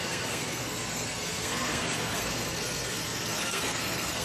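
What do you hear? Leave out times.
Steady hiss of factory machinery around gantry welding robots, with a faint low hum underneath and a few mild swells.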